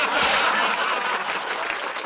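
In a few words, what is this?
applause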